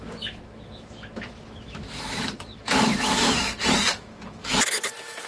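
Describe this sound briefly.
Cordless drill run in short bursts, driving screws into a wooden door frame, among knocks and clatter of boards and tools being handled.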